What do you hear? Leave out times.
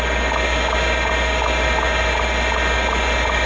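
Seagate ST-251-1 MFM hard drive running under a benchmark.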